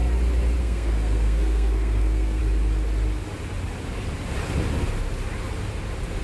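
Ferry's engine running with a steady low drone over the rush of its wake and wind; about three and a half seconds in the drone drops away, leaving a rougher rumble and wash of water.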